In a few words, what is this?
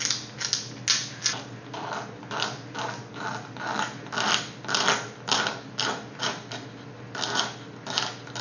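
sanding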